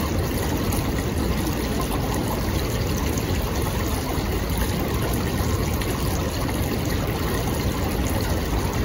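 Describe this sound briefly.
Shallow woodland creek flowing steadily.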